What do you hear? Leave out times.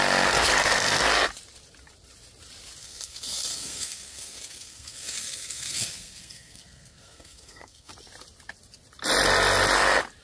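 Bauer 20V brushless compact reciprocating saw with a 9-inch Diablo pruning blade running as it cuts through brush. It runs in two bursts.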